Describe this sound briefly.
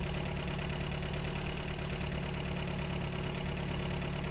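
1953 MG TD's 1250 cc XPAG four-cylinder engine idling on twin SU carburetors while the mixture is being adjusted.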